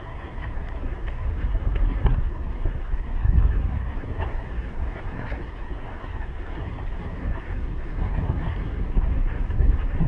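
Mountain bike rolling along dirt singletrack, with low wind buffeting on the helmet-mounted action camera's microphone, tyre rumble, and scattered clicks and rattles from the bike.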